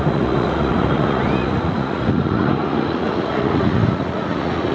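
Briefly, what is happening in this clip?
Boeing 787-8 jet engines at approach power as the airliner passes low overhead on final approach, gear down.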